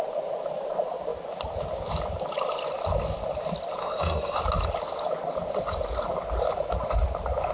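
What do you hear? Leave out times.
Flowing stream water heard from underwater, a steady muffled murmur with scattered faint clicks.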